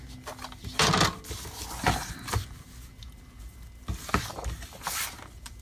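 Sheets of paper being handled and rustled, in several short rustles, the loudest about a second in.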